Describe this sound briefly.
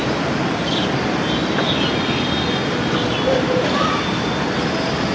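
Steady hum of distant city traffic heard from high above the city, with short, faint high-pitched tones breaking through now and then.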